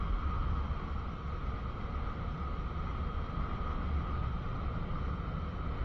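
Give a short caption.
2001 Honda CBR600 F4i's inline-four engine running steadily while riding along, with a faint tone that drifts gently in pitch, under a heavy rumble of wind on the camera microphone.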